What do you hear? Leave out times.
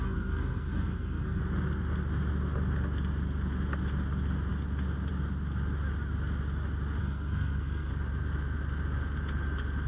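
A fire engine's diesel running steadily while it pumps water to the hose lines, heard as a low even hum, with a few sharp clicks and knocks scattered through.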